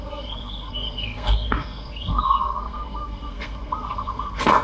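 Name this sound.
tennis ball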